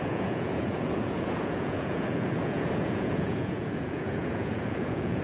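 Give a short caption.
Ocean surf breaking on a pebble beach.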